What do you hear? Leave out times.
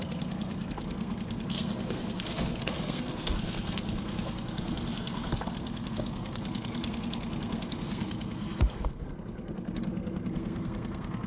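Small outboard motor on a skiff running steadily at slow trolling speed, with a fast, even putter.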